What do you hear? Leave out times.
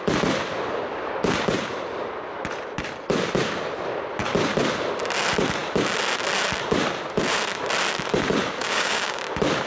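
Fireworks going off in rapid succession: a continuous run of launch pops and bursting shells from an automatic fireworks show.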